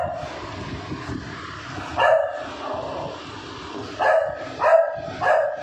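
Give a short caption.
A dog barking, about eight short loud barks.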